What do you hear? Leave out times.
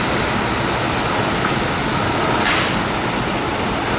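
City street traffic noise, with vehicles passing close by.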